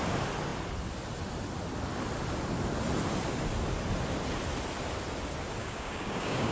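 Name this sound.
ocean waves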